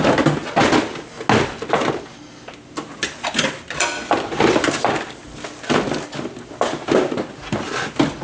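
Hard plastic trunk tray and trim pieces of a Toyota Prius Plug-in being lifted, shifted and fitted: a string of sharp knocks and clunks of plastic against plastic, with scraping between them. The loudest clunk comes about one and a half seconds in.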